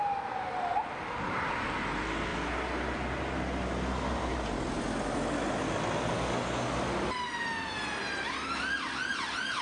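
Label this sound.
siren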